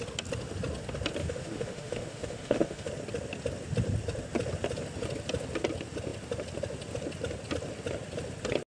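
A small motor runs steadily with a rapid clatter, mixed with water sloshing and many small clicks as live shrimp are shaken out of a harvest net into a crate of water. The sound cuts out briefly near the end.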